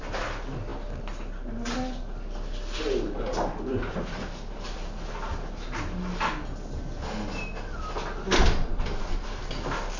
Jana III Sobieskiego housing complex - lottery point
ambience of a crowded lottery outlet. Retirees paying their bills and buying the lottery tickets. Stamp bang. Customers walking in and out, banging the door. Some joke with the clerk about the methods how to hit the jackpot. (roland r-07)